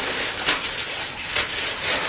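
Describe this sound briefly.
Thin plastic gloves crinkling and rustling in irregular crackles as gloved hands tear ripe jackfruit flesh into strips.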